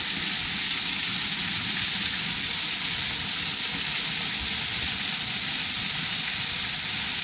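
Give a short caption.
Waterfall splashing: a steady, even hiss of falling water.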